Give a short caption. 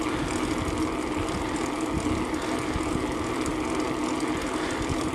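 Mountain bike rolling along asphalt, its tyres giving a steady hum.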